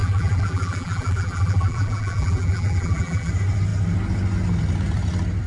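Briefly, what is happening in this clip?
Engines of classic cars and trucks rolling slowly past in a line: a loud, steady low engine rumble.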